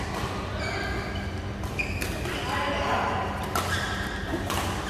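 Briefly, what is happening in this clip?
Badminton rackets striking a shuttlecock again and again in sharp cracks during doubles rallies, with shoes squeaking on the court floor, echoing in a large hall.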